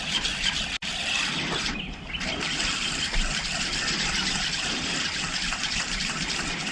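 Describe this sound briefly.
Water trickling and flowing steadily, a river current running close by.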